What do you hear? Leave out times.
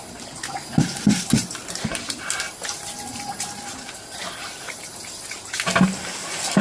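Hollow knocks.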